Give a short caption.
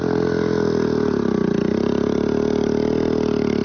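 Small Honda step-through motorcycle's single-cylinder engine running steadily as it is ridden through mud.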